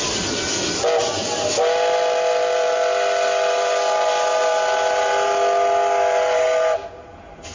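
Steam locomotive hissing steam, then its whistle sounds: a short blast and then one long multi-note blast of about five seconds that stops suddenly.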